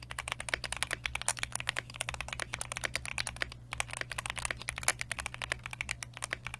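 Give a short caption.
Fast, continuous typing on a KBD8X Mk II tenkeyless custom mechanical keyboard with lubed Alpaca linear switches, a brass plate and GMK keycaps: dense runs of key clacks.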